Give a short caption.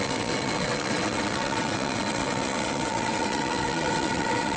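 GE window air conditioner running just after being switched on following two days unused: a steady rush of fan air with a constant hum and a few steady whining tones.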